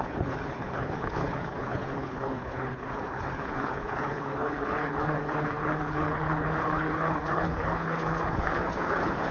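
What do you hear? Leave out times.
Electric mountain bike riding on a gravel road: the motor hums with several steady tones that drift slowly in pitch, over the constant crunch and rattle of the tyres on gravel.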